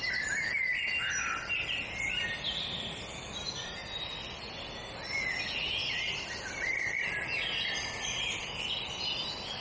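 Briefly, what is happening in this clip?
Dawn chorus: several songbirds singing and calling at once, many short chirps and warbles overlapping, over a steady low background noise.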